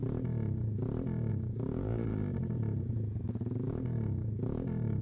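Motorstar Z200 motorcycle with a short Austin Racing GP1R slip-on muffler, revved while standing, the engine pitch rising and falling several times. Very loud, which comes from the very short canister with its wide outlet.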